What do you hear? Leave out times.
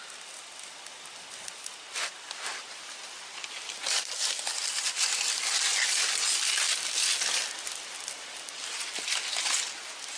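Dry grass tinder rustling and crackling as it is handled over smouldering embers and catches fire.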